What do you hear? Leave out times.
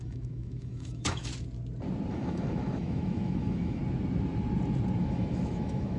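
A vehicle engine running with a low, even rumble.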